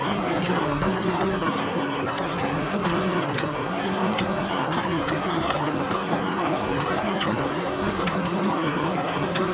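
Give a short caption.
A person chewing and eating with her fingers: soft chewing with scattered small clicks, faint over a steady hum.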